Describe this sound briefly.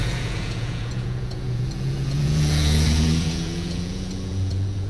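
A motor vehicle pulling away and accelerating past.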